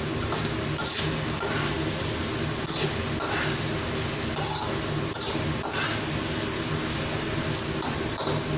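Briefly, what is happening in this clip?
Igado stir-fry sizzling in a wok, with a spatula scraping and knocking against the pan at irregular moments as the food is tossed.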